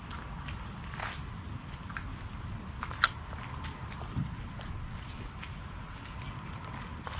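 Low, steady rumble of wind on the microphone over open water, with a few faint clicks.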